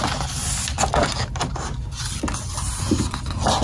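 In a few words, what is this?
book page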